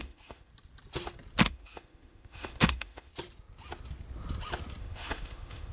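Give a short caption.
Airsoft rifle firing single shots.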